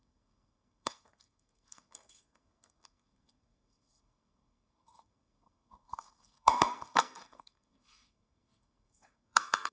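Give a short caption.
Small plastic jar handled: scattered light clicks and scrapes.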